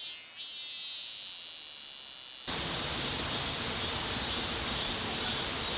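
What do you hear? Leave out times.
Steady rushing of running water.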